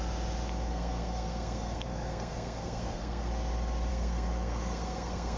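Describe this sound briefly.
Linear-motor subway train of the Osaka Metro Nagahori Tsurumi-ryokuchi Line pulling out of a station, heard from inside the car.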